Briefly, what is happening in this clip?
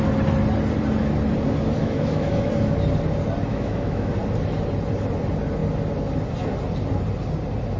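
MAZ-103 city bus heard from inside the cabin while driving: its engine and drivetrain run steadily under road noise, the engine note drifting slowly in pitch with speed.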